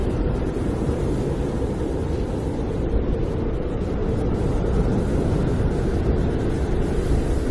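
Snowstorm wind blowing steadily, a low rushing noise, slightly louder from about two and a half seconds in.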